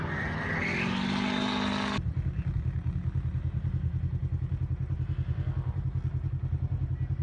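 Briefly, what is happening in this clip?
Vehicle engines revving up and down, rising sharply just before an abrupt cut.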